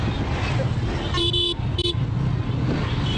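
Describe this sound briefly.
Motorcycle engine running steadily under way.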